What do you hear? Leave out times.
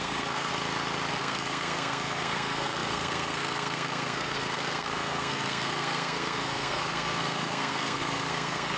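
A steady engine drone running at an even speed, with no change in pitch or loudness.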